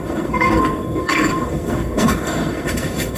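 Plastic eggs clicking and rattling against each other and a glass bowl as a hand reaches in and picks one out: a few faint clicks, the sharpest about a second in.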